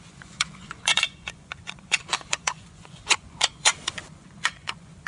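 Sharp metallic clicks and clacks, about a dozen at uneven intervals, from the parts of an AK pistol as its stamped steel top cover is handled and fitted back onto the receiver; the loudest comes about three and a half seconds in.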